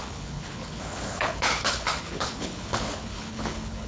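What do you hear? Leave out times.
Chalk tapping and scraping on a blackboard as characters are written stroke by stroke.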